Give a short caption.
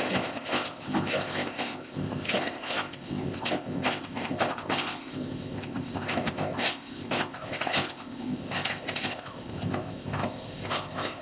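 Hydraulic excavator running steadily while its narrow chipping bucket chops a felled oil palm trunk.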